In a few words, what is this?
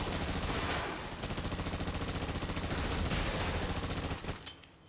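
gunfire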